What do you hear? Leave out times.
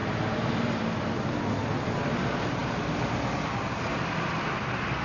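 A large vehicle driving, its engine running under a steady roar of road noise.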